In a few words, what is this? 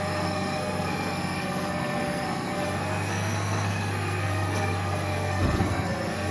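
garbage truck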